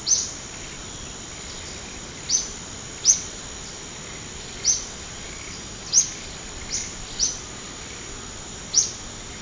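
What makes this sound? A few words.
bird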